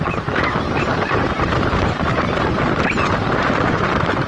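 A crowd of cold-water bathers shouting and shrieking as they splash through the waves, over the steady rush of breaking surf, with a few brief high squeals standing out.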